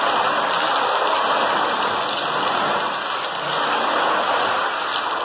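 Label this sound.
hose spray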